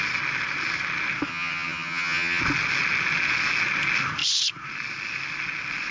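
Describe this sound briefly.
Steady rush of wind over the camera microphone of a bicycle ridden at about 22 to 27 mph, with road and tyre noise beneath.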